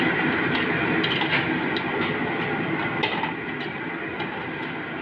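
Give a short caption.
Steady loud background noise with scattered light clicks of metal tongs and utensils handling fried crabs in plastic tubs.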